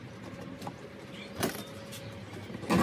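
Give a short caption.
Japanese hand saw cutting through a 19 mm wooden dowel held in a wooden guide block, in quick back-and-forth strokes.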